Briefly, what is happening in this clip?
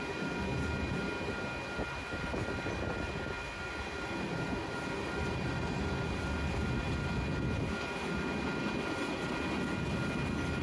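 Union Pacific tank cars rolling past a grade crossing: a steady rumble and clatter of steel wheels on the rails, with the crossing bell ringing over it as a steady, pulsing high tone.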